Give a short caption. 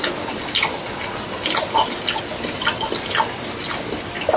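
Close-up wet chewing and lip-smacking of a man eating stewed beef and rice by hand: many irregular soft smacks and clicks.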